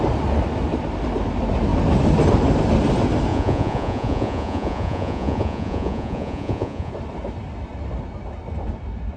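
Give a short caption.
Express passenger train coaches passing at speed, wheels clattering over the rail joints.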